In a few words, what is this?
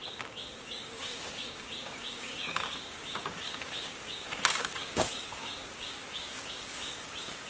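bamboo pole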